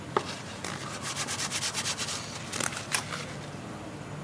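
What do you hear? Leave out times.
Hand work in a motorcycle repair: faint rubbing and scraping.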